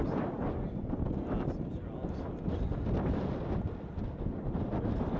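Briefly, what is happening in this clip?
Wind buffeting the microphone, with indistinct talk from a group of people.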